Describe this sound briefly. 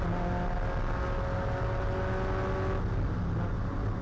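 Spec Miata's 1.8-litre four-cylinder engine accelerating hard, its pitch climbing slowly through long pulls, broken a few times where it drops back in pitch at a gear change.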